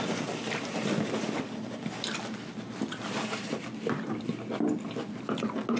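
Close-miked chewing of a mouthful of food, with scattered wet mouth clicks and smacks.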